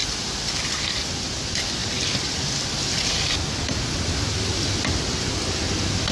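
A pick digging into a hard red clay bank: soft scraping and small knocks of the blade in loose soil, then three sharp blows into the earth wall about a second apart in the second half.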